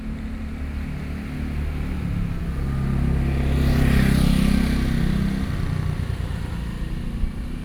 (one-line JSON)
{"title": "宜蘭市凱旋里, Yilan County - under the railroad tracks", "date": "2014-07-22 10:57:00", "description": "Traffic Sound, Trains traveling through, below the railroad tracks\nSony PCM D50+ Soundman OKM II", "latitude": "24.74", "longitude": "121.76", "timezone": "GMT+1"}